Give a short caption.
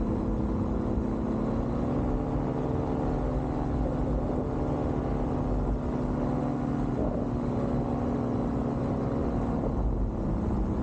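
Paramotor engine and propeller running steadily in flight.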